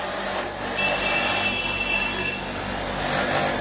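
Window air conditioner running under test during refrigerant gas charging: a steady hum of compressor and fan with airflow noise.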